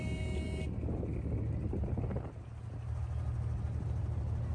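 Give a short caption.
Diesel engine of a wooden abra water taxi running steadily under way, a low even drone.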